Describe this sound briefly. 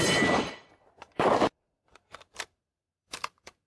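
Imbel FAL 7.62 NATO battle rifle fired as single shots, seven loud reports in all.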